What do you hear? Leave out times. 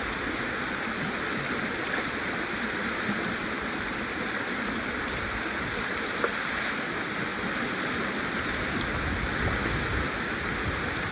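Steady rush of flowing river water, with a few low thumps now and then.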